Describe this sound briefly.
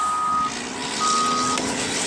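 Reversing alarm of a heavy dump machine backing up.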